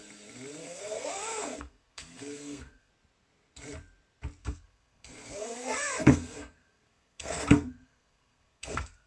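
ZY1020 500 W 24 V DC motors, driven through an MDDS30 motor driver from an RC transmitter stick, spinning up in short bursts and stopping, about ten times. Twice the motor whine rises steadily in pitch as the throttle opens, and there are two sharp loud knocks, one about six seconds in and one just after eight.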